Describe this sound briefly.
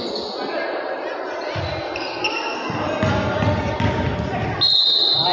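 A basketball being dribbled on a hardwood court in a large echoing gym, with players' voices calling out.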